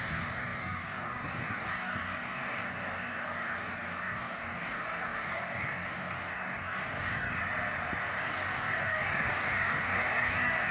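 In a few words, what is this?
tractor engine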